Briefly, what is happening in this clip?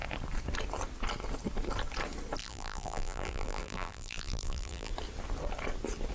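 A person chewing mouthfuls of Chapagetti black-bean instant noodles, close-miked: a continuous run of wet, sticky clicking mouth sounds.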